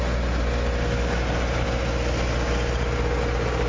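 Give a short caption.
Passenger train coaches rolling slowly past on curved track, over a loud, steady low mechanical hum.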